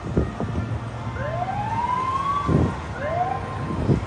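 Emergency-vehicle siren sounding in two rising whoops, the first long and the second short, over a low rumble, with gusts of wind thumping on the microphone.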